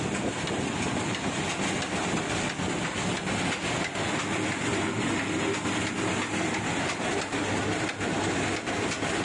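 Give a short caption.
Sardar 32-patti oil expeller running: a steady, even mechanical din thick with rapid knocks and clatter.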